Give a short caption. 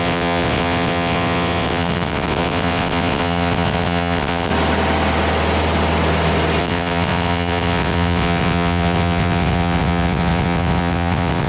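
TimberKing 2020 bandsaw sawmill running with a steady engine drone while the band blade cuts through a log.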